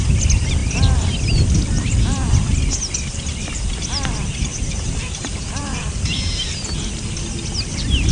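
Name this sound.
bird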